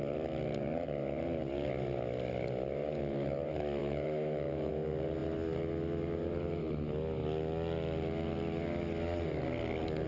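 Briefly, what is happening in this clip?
Pit bike engine at race pace, revving up and down continuously with throttle and gear changes, its pitch rising and falling with each shift and corner.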